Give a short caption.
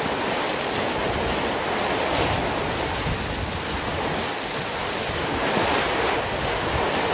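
Wind and rushing water around a Volvo Ocean 65 racing yacht sailing fast at night.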